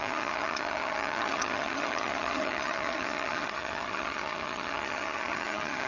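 Small Chinese benchtop metal lathe running steadily, with a motor and gear whine of several level tones over a dense hum, as the cutter turns down round bar stock.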